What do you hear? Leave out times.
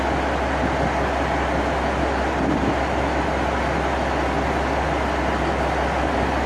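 JR Shikoku 1200-series diesel railcar running steadily with its engine idling, a low hum under even mechanical noise.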